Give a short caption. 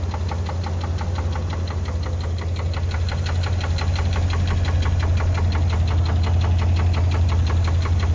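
1991 GMC S15 Jimmy's 4.3-litre V6, with 250,000 miles on it, idling with a fast, steady, rhythmic knock. The knock is newly developed, and the owner is unsure whether it is rod knock, lifter knock or both.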